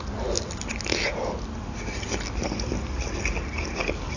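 Close-miked mouth sounds of biting into and chewing a boiled khinkali dumpling: many soft clicks, busiest in the first second and a half, then quieter chewing.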